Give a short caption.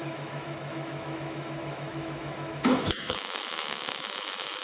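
MIG welding.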